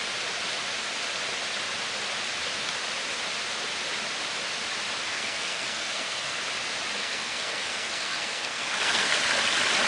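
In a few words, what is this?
running water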